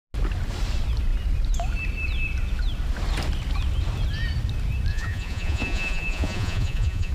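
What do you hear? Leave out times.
Songbirds calling from the wooded shore: repeated short, rapid trills and a few quick slurred chirps, faint over a low steady rumble.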